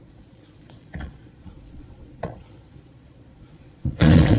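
Hands pulling cooked chicken off the bone over a stainless steel bowl: a few faint soft squishes and small ticks, then one much louder noise lasting about half a second about four seconds in.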